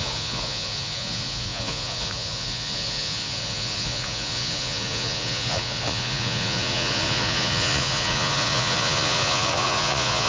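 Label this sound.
diesel railcar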